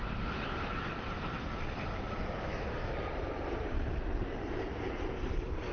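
Boeing 787-9 airliner on final approach with its landing gear down, jet engines making a steady loud rush and low rumble. A faint whine slowly drops in pitch as it passes.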